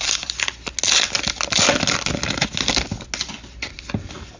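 A baseball card pack's wrapper torn open and crinkled by hand. The loudest tearing comes about one to two seconds in, and the rustling dies away near the end.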